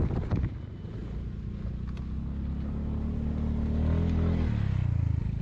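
A few knocks at the start, then a motor vehicle's engine approaching and passing close by. It grows steadily louder for about four seconds, then drops away near the end as it goes past.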